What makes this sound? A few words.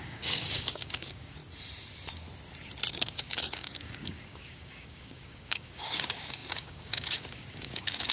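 rustling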